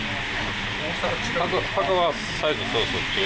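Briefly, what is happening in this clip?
Steady hiss of a busy gyoza kitchen, with gyoza frying in a pan behind the counter, under people talking in the background.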